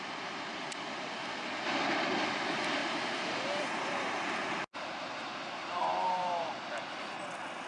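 Steady roar of heavy surf, swelling a little near the start, with a few brief snatches of people talking; the sound breaks off for an instant about halfway through.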